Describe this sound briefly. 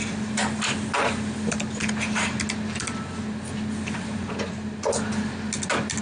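Keystrokes on a computer keyboard: irregular taps in small clusters as numbers are deleted and typed, over a steady low hum.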